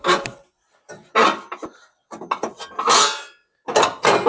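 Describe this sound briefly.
Irregular knocks and clatter of metal and plastic engine parts being handled and fitted by hand onto the mower engine over the carburetor.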